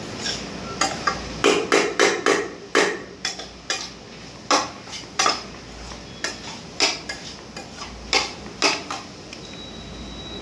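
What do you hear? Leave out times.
Metal spoon stirring in a small kadai, clinking and scraping against the pan in irregular strokes.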